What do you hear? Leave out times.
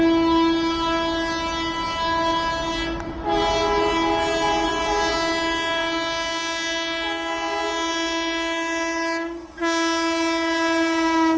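WAP-7 electric locomotive's air horn sounded in three long blasts of one steady pitch.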